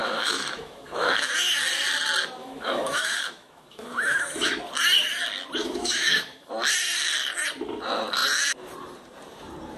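Piglets squealing in repeated loud, shrill bursts, each under a second long, as they fight over the sow's teats at nursing.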